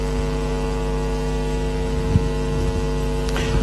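Steady low electrical mains hum, with one faint tap a little over two seconds in.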